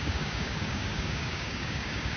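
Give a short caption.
Steady snowstorm street noise.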